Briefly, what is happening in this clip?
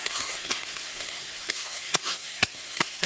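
Sliced onion, garlic, ginger and slit green chillies frying in hot mustard oil in a steel karai: a steady sizzle broken by many sharp crackles and pops, while a steel spatula stirs them around the pan.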